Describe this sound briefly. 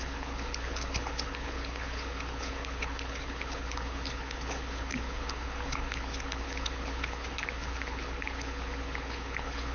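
Domestic cat eating wet food from a paper bowl: many small, irregular wet clicks of chewing and licking, over a steady low hum.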